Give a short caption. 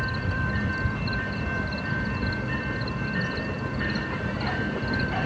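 A distant railroad crossing bell ringing in a steady, rapid rhythm.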